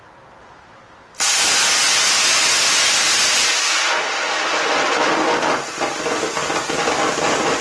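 Estes black-powder model rocket motor static-firing: about a second in it ignites with a sudden loud rushing hiss, strongest for about two seconds, then slightly weaker and wavering as it keeps burning.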